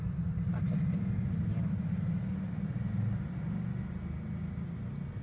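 A steady low rumble with no clear pitch, fading a little toward the end.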